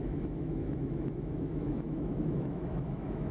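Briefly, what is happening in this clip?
Steady low rumble of a passenger train in motion, heard from on board as it runs along the rails.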